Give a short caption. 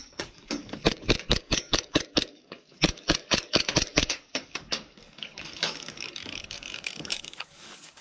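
Airsoft guns firing in rapid bursts of sharp clicks.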